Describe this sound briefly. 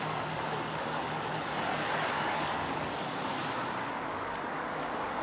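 Steady city street traffic noise: a continuous wash of passing cars with a low engine hum.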